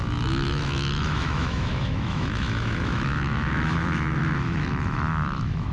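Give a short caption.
Motocross dirt bike engines running hard at race speed, a steady loud drone with the pitch shifting as the throttle changes.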